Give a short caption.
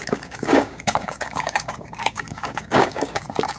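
A dog eating shredded chicken and rice from a bowl.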